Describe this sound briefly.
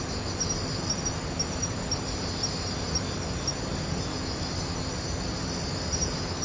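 Crickets chirping.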